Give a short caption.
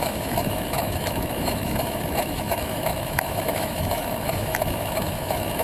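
Steady rumble of wind and rolling noise while travelling along a dirt track, with faint scattered clicks.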